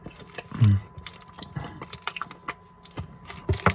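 Close-up chewing and lip smacking while eating a soft chocolate nougat bar: many irregular wet clicks, with two short low hums about half a second in and near the end.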